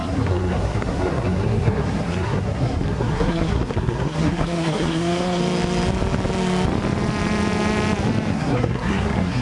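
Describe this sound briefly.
DJI Phantom 2 quadcopter's electric motors and propellers buzzing, heard from the drone's own camera. The pitch wavers and shifts up and down several times as the motors change speed, with wind rushing over the microphone.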